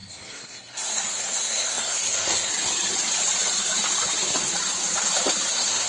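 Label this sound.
running water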